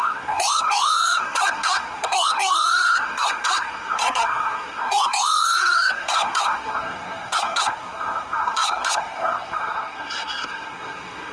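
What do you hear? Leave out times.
Emergency vehicle sirens moving through traffic.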